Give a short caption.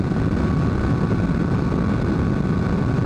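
Honda motorcycle running at a steady highway cruising speed, around 120 km/h, with wind rushing over the handlebar microphone; the sound holds steady throughout, with no change in engine speed.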